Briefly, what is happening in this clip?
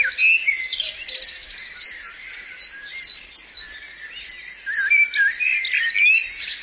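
Small songbirds chirping and calling in many short, quick notes.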